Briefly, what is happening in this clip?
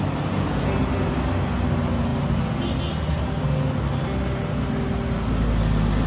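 Volvo FH semi-truck's diesel engine running as it drives up the street towards the listener, with road noise.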